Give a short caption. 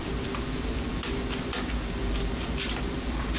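Light, irregular metallic clicks from the number wheels and carry dogs of a 1925 Burroughs Class 5 mechanical calculator as they are nudged with a pick and a fingertip. The carry mechanism is badly jammed and stiff. A faint steady hum runs underneath.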